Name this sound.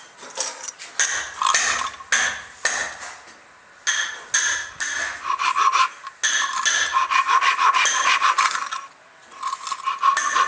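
hacksaw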